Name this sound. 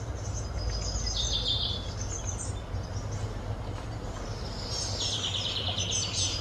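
birds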